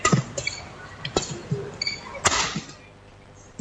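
Badminton rally: rackets striking the shuttlecock in sharp cracks about once a second, four strong hits with a few softer touches between them, echoing in a large hall.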